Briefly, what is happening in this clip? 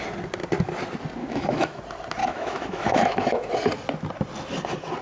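Hands opening a cardboard gift box and sliding a ceramic mug out of it: cardboard flaps rustling and scraping, with many sharp taps and clicks.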